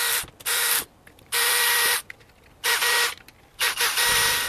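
Electric screwdriver running in about five short bursts with a steady whine, driving 4-40 screws into a 3D-printed plastic rail and shroud at a low torque setting.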